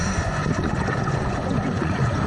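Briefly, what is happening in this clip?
Scuba breathing heard underwater.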